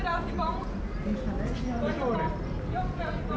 narrow streets, Novigrad, Croatia - evening walk
16 July 2013, 21:18